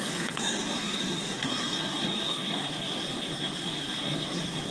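Steady, high-pitched insect chorus, with two sharp clicks about half a second in.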